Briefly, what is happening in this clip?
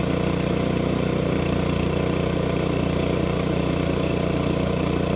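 Small gasoline engine of a portable bandsaw sawmill running steadily under load as the mill is pushed along a log.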